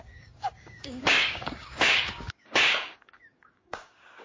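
Three loud swishing lashes, like a whip, about a second apart, then a single short snap. Near the end a loud, high-pitched scream breaks out.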